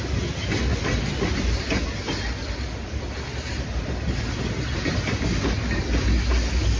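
Tank cars and covered hoppers of a freight train rolling past: a steady low rumble of steel wheels on rail, with irregular clicks as the wheels cross rail joints.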